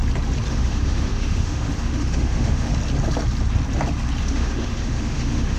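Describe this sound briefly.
Outboard motor of a small motorboat idling steadily, with water trickling and lapping around the hull and a few light knocks.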